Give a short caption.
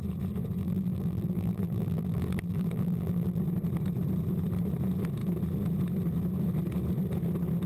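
Small wheels rolling over asphalt.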